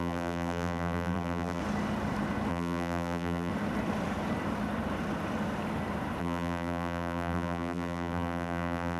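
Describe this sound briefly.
A motoring sailboat's engine running at a steady hum, with water and wind noise around it.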